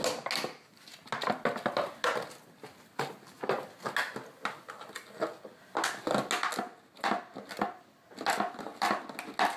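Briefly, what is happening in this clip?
Empty plastic water bottle crinkling and crackling in irregular crunches as a puppy chews it and pushes it across a tile floor.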